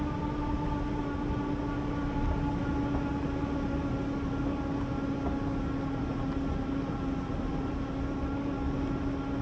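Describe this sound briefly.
Electric bike motor whining steadily over a constant rushing noise.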